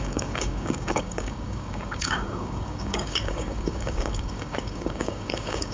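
A person chewing boiled pelmeni dumplings: a string of small, irregular mouth clicks, with one sharper click about two seconds in.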